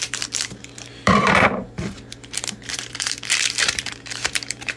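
Foil wrapper of a Japanese Pokémon booster pack crinkling as it is cut open with scissors and handled, in many short crackles, with one louder burst of crinkling about a second in.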